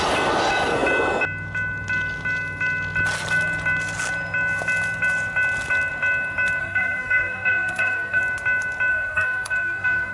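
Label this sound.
train horn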